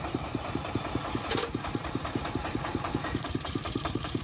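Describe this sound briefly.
A công nông farm truck's single-cylinder diesel engine running at low speed.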